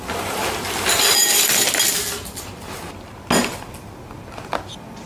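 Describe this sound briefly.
Breakfast table sounds: a carton set down with a knock, a ceramic bowl clinking with a brief ring.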